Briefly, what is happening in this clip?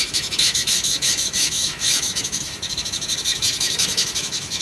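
Felt-tip marker rubbing on paper in quick back-and-forth strokes, colouring in a shape: a faint, scratchy hiss that stops and starts.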